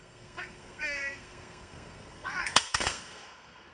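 A volley of black-powder muskets fired by a line of reenactors: two sharp cracks very close together near the end, echoing briefly. A voice calls out about a second in and again just before the shots, like drill commands.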